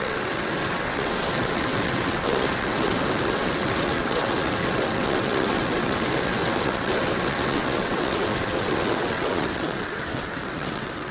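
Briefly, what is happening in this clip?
Bixler 2 RC plane's electric motor and pusher propeller running at a steady whine in flight, with wind rushing over the wing-mounted camera's microphone.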